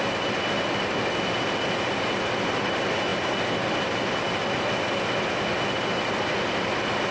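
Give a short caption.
Heavy-load moving machinery running steadily, a continuous mechanical din with a constant high whine, as the hydraulic rig edges the large compressor package along.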